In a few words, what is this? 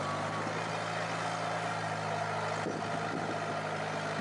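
tractor engine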